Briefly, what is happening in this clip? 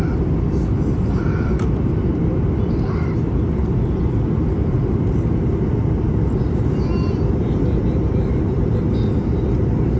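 Jet airliner cabin noise during descent: a steady, even low rumble of engine and airflow heard from inside the cabin.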